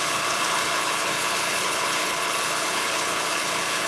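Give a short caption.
Small engine of a portable winch running steadily at constant speed.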